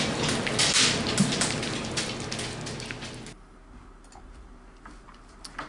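A spoon stirring thick cooked rice stew in a slow-cooker crock: wet squishing with a few sharper knocks of the spoon. It stops abruptly about three and a half seconds in, leaving near silence.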